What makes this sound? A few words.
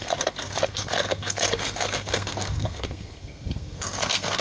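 dog eating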